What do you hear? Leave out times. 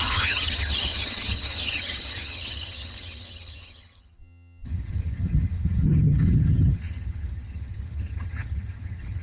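Insects chirping in a steady, fast-pulsing high trill.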